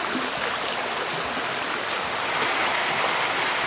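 Small, shallow stream running over its bed: a steady babble of flowing water.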